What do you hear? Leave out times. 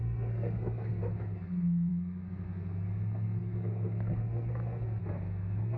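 Jeep Grand Cherokee WJ engine working a steep rock crawl on 42-inch tires.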